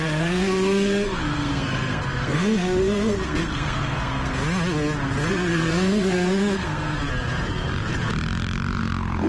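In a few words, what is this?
dirt bike engine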